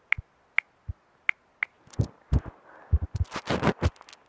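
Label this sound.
phone handling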